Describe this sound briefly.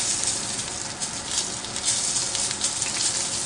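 Dry-aged rib eye steak sizzling in a smoking-hot skillet of butter and olive oil: a steady frying hiss with frequent sharp crackling pops.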